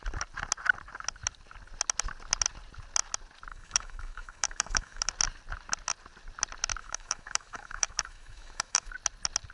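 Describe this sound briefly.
Mountain bike rattling over a rough gravel track, picked up through the handlebar-mounted camera: a constant stream of small clicks and knocks from the bike and its tyres on loose stones, with a low rumble underneath.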